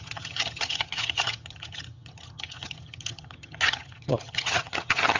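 Trading card pack wrapper crinkling and tearing as it is handled and ripped open, in dense irregular crackles.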